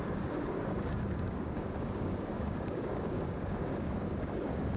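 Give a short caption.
Wind buffeting an action camera's microphone while riding along a path, a steady loud rumbling rush with road noise underneath.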